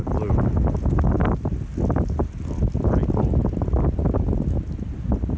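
Wind buffeting the microphone: a loud, uneven rumble that swells and dips in gusts.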